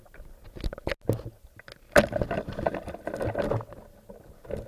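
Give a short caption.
Underwater noise of a diver moving through a river: irregular knocks and scrapes against the submerged camera.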